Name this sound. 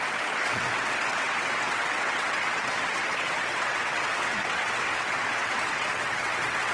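applause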